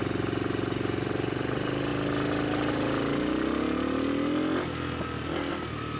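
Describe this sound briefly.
The 2017 RPS 125cc Sporty ATV's four-stroke engine pulls away and runs under way.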